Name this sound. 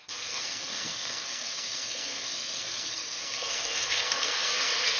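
sizzling food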